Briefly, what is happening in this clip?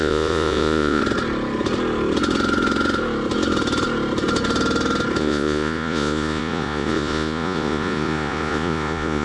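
Dirt bike engine running while riding a trail, its pitch rising and falling continually with the throttle.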